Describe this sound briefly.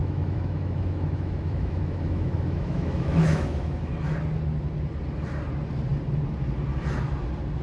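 Car interior driving noise: a steady low engine hum and road rumble, with occasional brief sharp ticks.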